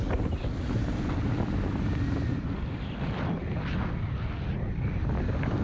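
Wind buffeting the camera microphone in flight on a tandem paraglider: a loud, steady rushing noise, as the glider swings through tight spinning turns.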